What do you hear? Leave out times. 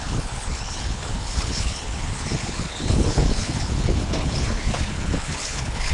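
Radio-controlled 4x4 short course racing trucks running on a dirt track, their motors and tyres giving a continuous noise that rises and falls as the trucks pass.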